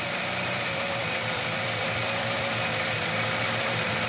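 A four-cylinder car engine running steadily with a compression gauge screwed into each cylinder. It gives an even mechanical drone with a held mid-pitched tone.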